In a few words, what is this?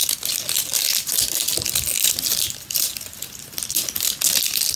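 wrapping paper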